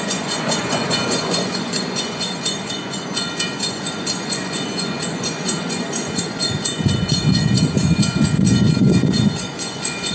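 Railroad grade-crossing warning bell ringing rapidly and evenly, then cutting off abruptly near the end. Under it, an approaching train's low rumble swells, loudest about seven and a half to nine and a half seconds in.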